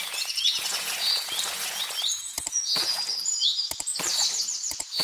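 Songbirds chirping and trilling in quick repeated high calls, with a few sharp clicks from about halfway on.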